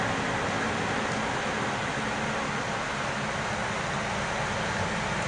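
Steady, unchanging hiss of an electric fan running.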